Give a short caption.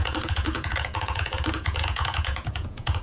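Typing on a Rama Works M65-B 65% custom mechanical keyboard with a brass plate, silicone dampener, lubed and filmed Gazzew Boba U4T tactile switches and GMK Minimal keycaps.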